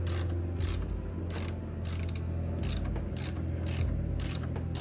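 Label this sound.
ratchet wrench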